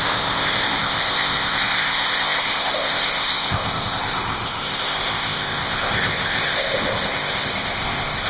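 Radio-controlled 1/10-scale 4x4 cars running on an indoor dirt track: a steady hiss with no clear engine note.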